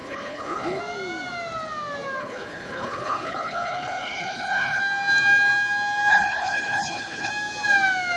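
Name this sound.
siren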